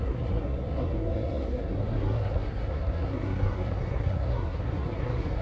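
Motorcycle engine running steadily at cruising speed on the road, with rushing wind noise over it.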